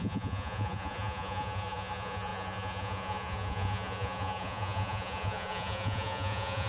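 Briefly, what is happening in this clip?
Powertrac tractor's diesel engine running steadily under load as it pulls a cultivator through the field, growing louder as it comes closer.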